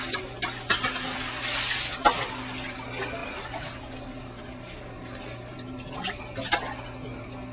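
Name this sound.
water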